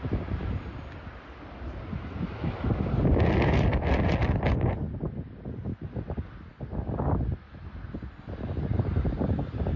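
Wind buffeting the microphone, strongest in a gust from about three to four and a half seconds in, over the low rumble of a taxiing jet airliner.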